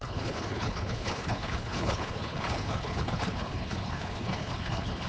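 Steady noise of a moving vehicle, a low rumble with hiss over it, cutting in suddenly just after the start.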